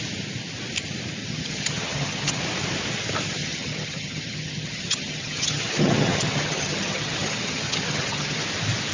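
Pruning shears snipping stems in sharp, irregular clicks, with the rustle of cut plant material. A gust of wind buffets the microphone about five and a half seconds in.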